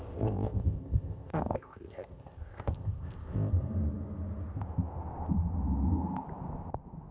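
Surf water and sand churning around a long-handled metal sand scoop and the camera clamped to its pole as the scoop digs and dips under the water. The sound is a low rumble with sloshing and a few sharp knocks.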